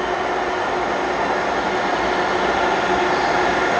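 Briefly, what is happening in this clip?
Bombardier Traxx electric locomotive (E186) approaching at the head of a freight train of open coal wagons: a steady hum with a few held whining tones over wheel and rail noise, growing steadily louder as it nears.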